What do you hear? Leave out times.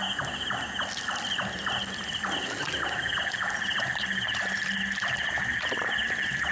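Night insect chorus.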